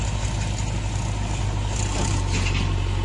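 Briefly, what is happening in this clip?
Diesel engine of a JCB 3DX backhoe loader running steadily, a low even drone, as it pushes against a loaded tractor-trolley.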